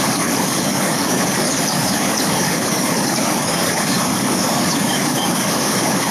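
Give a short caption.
Steady rushing outdoor noise.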